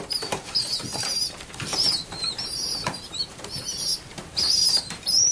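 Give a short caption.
Young pigeons (squeakers, about three weeks old) giving repeated high-pitched, wavering squeaking calls while crowding and pecking at peanuts in a dish, with wing flutters and sharp beak taps mixed in.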